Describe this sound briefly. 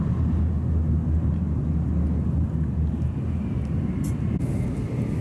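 Steady low rumble of a Tokaido Shinkansen train running at speed, heard inside the passenger cabin.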